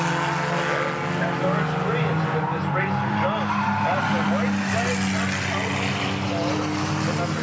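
Several old cars racing round a paved oval track, their engines running together in a steady, layered drone.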